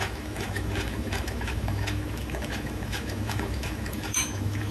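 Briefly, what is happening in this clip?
Close-up eating of spicy instant noodles.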